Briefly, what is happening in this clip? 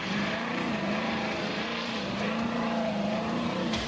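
V8 engine of an off-road 4x4 pickup revving hard under load as it climbs over rocks, its pitch rising and falling again and again, with tyres scrabbling on loose stones.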